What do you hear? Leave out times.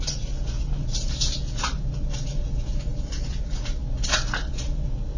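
Clear adhesive tape pulled off a desk tape dispenser and torn off, with paper being handled as the strips are pressed on; a few short, sharp rasps.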